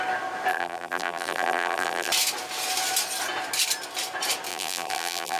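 Steel homi (Korean hand-hoe) blanks clinking and clattering against each other and the tongs as they are handled, many short metallic clinks over a steady machinery hum.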